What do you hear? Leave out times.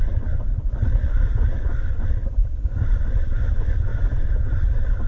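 Wind buffeting the chest-mounted camera's microphone: a loud, continuous low rumble.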